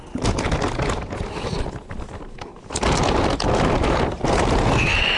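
Clear plastic bag crinkling and rustling as it is opened and a coiled antenna cable is pulled out of it, louder in the second half.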